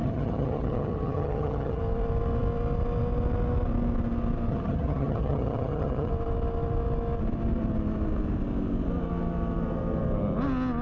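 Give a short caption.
Motorcycle engine running at a steady cruising speed, with wind rushing over the microphone.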